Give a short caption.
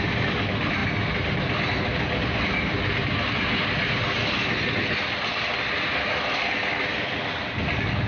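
Kansas City Southern double-stack intermodal freight train rolling past close by, a loud, steady rumble of well cars on the rail.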